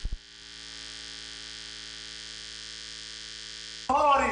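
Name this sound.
mains hum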